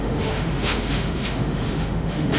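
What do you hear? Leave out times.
Shuffling and rustling of a plush panda costume as its wearer moves about: a run of short, irregular brushing sounds of fabric and footsteps.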